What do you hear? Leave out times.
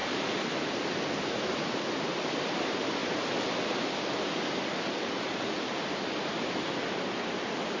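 Steady rushing wash of surf on a beach, an even noise with no distinct swell and fall of single waves.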